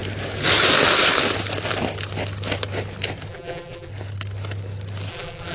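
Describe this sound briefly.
Dry soil and leaf litter rustling and scraping as it is cleared by hand off a buried gravestone. The sound comes in uneven bursts with a few small clicks.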